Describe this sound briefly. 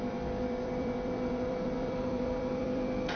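Electric lift motor of a chiropractic table humming steadily while raising the table height.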